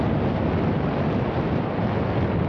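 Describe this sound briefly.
Steady wind rushing over the microphone of a bicycle-mounted camera riding a gravel track, mixed with the rumble of tyres on gravel.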